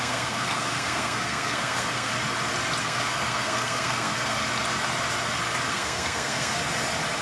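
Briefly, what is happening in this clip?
Samsung front-loading washing machine running on its permanent press cycle: a steady motor hum as the drum turns the wet load.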